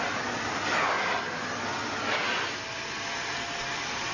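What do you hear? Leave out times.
Vacuum cleaner running.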